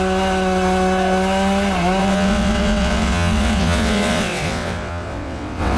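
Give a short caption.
A chainsaw runs at steady high revs cutting through the base of a large tree trunk.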